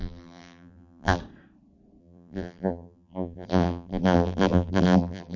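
Knocks and clunks of an air fryer toaster oven being handled at its door: a few separate knocks, then a quick run of clatter in the second half.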